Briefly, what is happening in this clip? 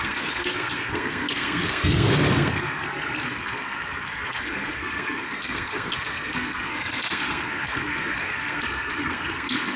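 Light rain falling: a steady hiss scattered with many small drop ticks.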